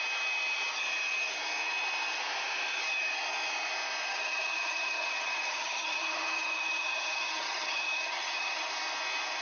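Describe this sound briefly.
Drew Barrymore Flower handheld hair dryer running steadily, a rush of air with a constant high whine, blowing wet acrylic paint across a canvas.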